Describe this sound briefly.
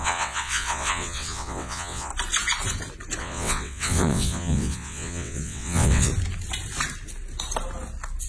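A piglet grunting briefly a few times, short low grunts.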